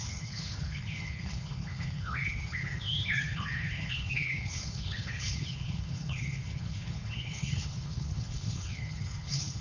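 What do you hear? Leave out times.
Repeated short, high chirping calls, many sweeping downward, over a steady low rumble.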